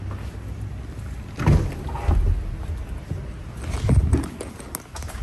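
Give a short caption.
A few dull thumps and knocks from moving around a pickup's cab and its open rear door.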